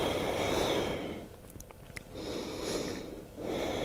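A woman breathing close to the microphone: three long breaths of about a second each, as she recovers from holding a yoga pose.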